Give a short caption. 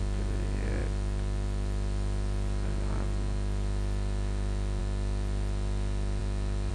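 Steady electrical mains hum with a constant hiss underneath, and a few faint, brief sounds scattered through it.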